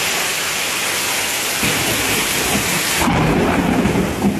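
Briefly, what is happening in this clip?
Heavy rain pouring onto floodwater, a steady hiss.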